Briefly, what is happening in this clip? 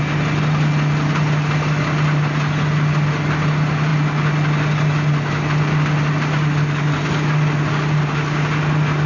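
New Holland CX 7080 combine harvester running while it cuts barley: a steady engine hum held at one even pitch, with the constant noise of the working machinery over it.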